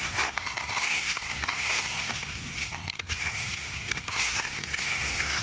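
Dry grass and leaf litter rustling and crackling as a hand pushes through it, over a steady hiss.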